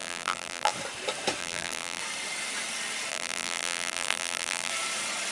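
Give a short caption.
Raw chicken pieces frying on a hot flat-top griddle, a steady sizzling hiss.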